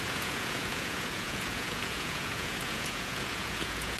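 Steady rain falling, an even hiss without letting up. A single sharp click stands out near the end.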